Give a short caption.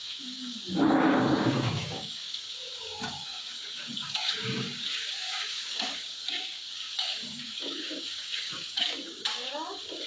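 A metal spatula scrapes and knocks against a metal wok as tomato, onion and chili sauce are stirred, in many short clicks and scrapes over a steady sizzle.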